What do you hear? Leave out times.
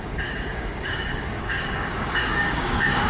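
Amtrak ACS-64 electric locomotive and its passenger cars approaching and passing at speed, growing steadily louder.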